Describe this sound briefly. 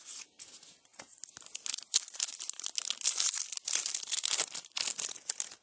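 A trading-card pack's wrapper torn open and crinkled by hand.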